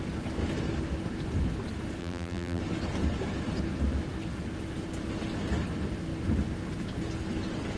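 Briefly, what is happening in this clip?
Dishwasher running: water spraying and splashing inside the tub, steady throughout, over a low rumble and a constant hum, with faint scattered ticks.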